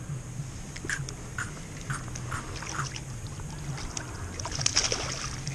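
A hooked fish splashing and thrashing at the water's surface beside the boat: a run of short splashes about every half second, then a louder splashing flurry about four and a half seconds in, over a low steady hum.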